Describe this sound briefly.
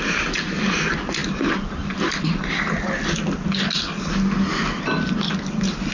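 Chewing and biting into fried chicken: many short, irregular crunches and mouth sounds, steady throughout.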